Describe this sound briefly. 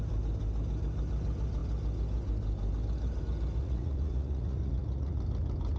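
Supercharged engine of a rusty Chevrolet 3100 pickup rat rod, rumbling steadily at idle and low speed as it pulls away.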